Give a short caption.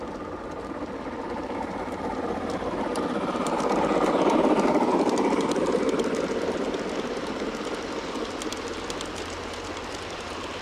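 Long G-scale model train of tank cars rolling past on outdoor track, with steady wheel rumble and fine clicking over the rail joints.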